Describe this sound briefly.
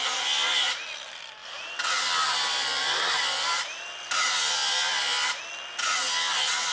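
Hercules HCB61P 20V brushless angle grinder with a ceramic disc grinding a bevel into the edge of quarter-inch steel plate, in several passes with short breaks between them.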